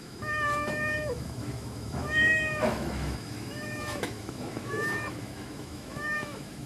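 Hungry pregnant stray cat meowing five times, the first meow long and level, the later ones shorter.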